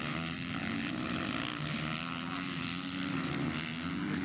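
Motocross bikes' engines running loud on a dirt track, their pitch rising and falling as the riders rev through a corner.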